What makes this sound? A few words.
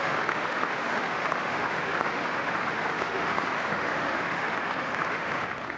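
applause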